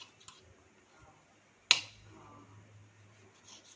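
A kitchen knife cutting soft white bread slices on a granite countertop: faint light ticks, then one sharp click about two seconds in as the blade meets the stone. A low steady hum follows the click for about a second and a half.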